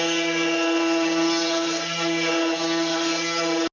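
Electric wood router running at a steady pitch, a loud even whine, while routing the faces of a wooden guitar neck blank flat. It cuts off abruptly just before the end.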